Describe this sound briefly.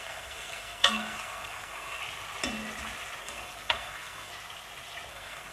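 Chicken thighs frying in oil in a pot, a faint steady sizzle, while a spoon stirs them, with scattered clicks and scrapes against the pot.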